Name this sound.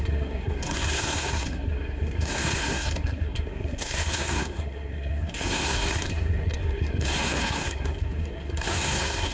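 tractor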